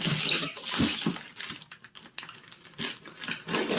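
Plastic mailer wrapping on a tall parcel crinkling and rustling as it is handled, with a thump about a second in as the parcel is set down, then scattered rustles and clicks as a blade starts cutting into the plastic.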